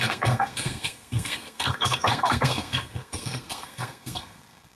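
Typing on a computer keyboard: a quick, irregular run of keystrokes that thins out near the end.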